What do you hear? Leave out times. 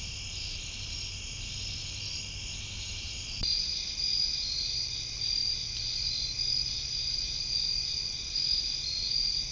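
Night chorus of crickets and other insects, a dense, steady, pulsing trill.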